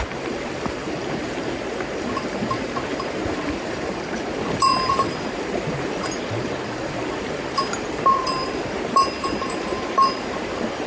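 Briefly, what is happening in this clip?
A fast, muddy creek running with snowmelt water makes a steady rush. Over it come a couple of sharp knocks early on.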